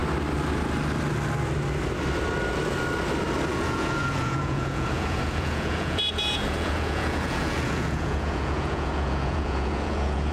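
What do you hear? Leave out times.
Large farm tractors, John Deere and New Holland, driving past one after another, their diesel engines running steadily with a low drone that changes as each tractor passes.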